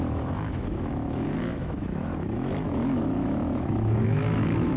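Racing ATV engine revving hard, its pitch rising and falling again and again as the rider works the throttle and shifts on the trail.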